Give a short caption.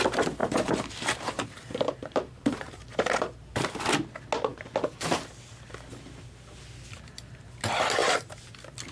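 Plastic wrapping on trading-card boxes crinkling and tearing as it is handled: a run of short rustles and snaps.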